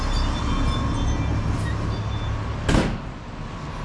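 A garage's metal entry door bangs shut once, sharply, about three seconds in, over a steady low engine rumble.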